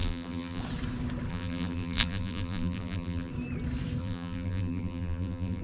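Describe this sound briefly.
Steady low rumble of wind and water around a fishing kayak, under a steady low hum.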